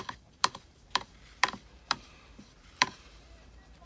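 Sharp taps, about six in a row roughly two a second, from a painting tool dabbed against the paper on the tabletop.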